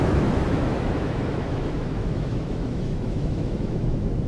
lagos, beach, atlantic ocean
the stormy waves of the atlantic ocean reach the stony beach, recorded in the early evening
soundmap international - social ambiences, topographic field recordings